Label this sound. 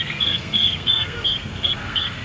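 bird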